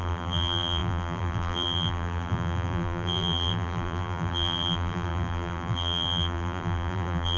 crickets and disco on the danube, Vienna
unsuccessful attempt to record some beavers